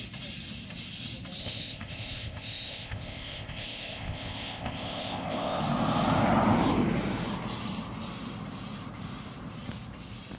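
1916 Decauville narrow-gauge steam locomotive chuffing with an even beat, roughly three exhaust beats a second. A car passes along the road, swelling to the loudest sound about six and a half seconds in and then fading.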